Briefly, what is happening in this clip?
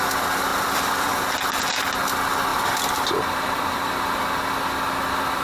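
Eggs frying in a lidded steel frying pan with a little water added, over a gas burner: a steady sizzling hiss.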